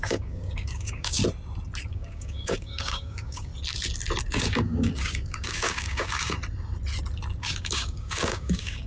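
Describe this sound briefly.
Foaming slime being stretched and folded by hand: a steady run of wet clicks and pops.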